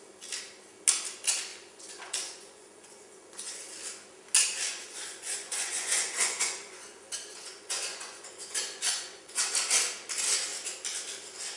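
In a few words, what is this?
scraping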